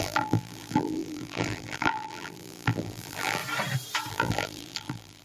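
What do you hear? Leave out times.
Sliced onions sizzling as they fry in oil and ghee in a large metal cooking pot, stirred with a long metal ladle. The ladle scrapes and knocks against the pot about a dozen times, and each knock leaves the pot ringing briefly.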